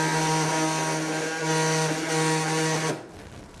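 Robotic-arm-guided surgical bone saw running steadily with a buzzing whine as it cuts through the knee bone, then stopping abruptly about three seconds in.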